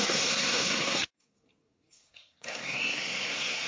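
Electric hand mixer beating eggs, sugar and cake emulsifier, its motor whine rising as it comes up to speed. It cuts out suddenly about a second in, then starts again, rises and runs steadily.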